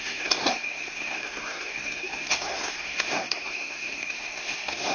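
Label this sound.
spatula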